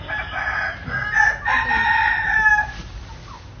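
A young rooster crowing once, a cock-a-doodle-doo lasting about two and a half seconds.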